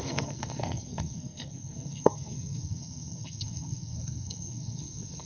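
Insects droning steadily at a high pitch, over soft rustling and small clicks from a plastic food container and bag being handled while eating, with one sharp click a little over two seconds in.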